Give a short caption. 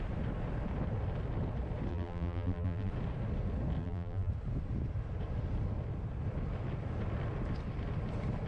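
Steady wind noise rushing over the microphone of a camera carried on a road bicycle during a group ride, with a few faint clicks along the way.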